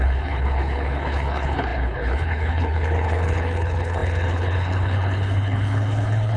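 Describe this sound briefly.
Kawasaki ZRX1200S inline-four engine heard from on board while riding, running steadily with the revs shifting at gear changes.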